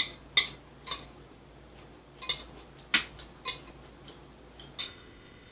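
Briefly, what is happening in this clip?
Chopsticks clicking and tapping against ceramic plates and bowls during a meal, in irregular sharp taps, sometimes in quick pairs or small clusters.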